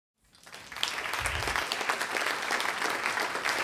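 Audience applauding, swelling in about half a second in and holding steady as dense clapping. A short low thud sounds about one and a half seconds in.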